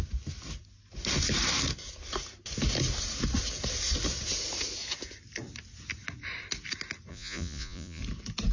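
Cardboard box scraping and knocking irregularly as a cat shifts about inside it, with a longer scrape about one and a half seconds in.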